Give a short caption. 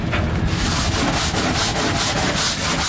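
Long-handled scrub brush scrubbing a boat deck in quick, rhythmic back-and-forth strokes.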